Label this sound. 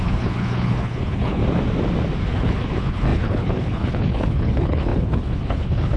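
car engine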